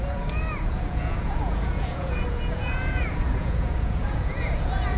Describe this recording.
Sitting in front of the square, The distance protests, Many tourists, Footsteps, Traffic Sound, Please turn up the volume a little. Binaural recordings, Sony PCM D100+ Soundman OKM II